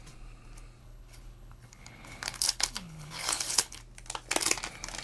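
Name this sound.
card pack wrapper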